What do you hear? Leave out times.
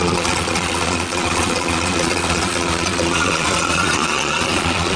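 LS-swapped BMW E36's 5.3-litre V8 running just after starting, a steady low engine note at idle.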